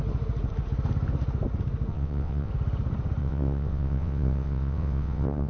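Motorcycle engine running steadily while the bike is ridden along a dirt track, a continuous low, even pulsing from the engine.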